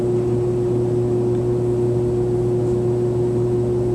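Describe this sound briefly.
Steady machine hum in a small room, holding one constant pitch throughout.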